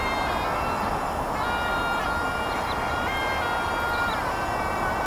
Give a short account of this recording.
Near high-speed railroads, traffic sound, birds sound, Suona, Zoom H6XY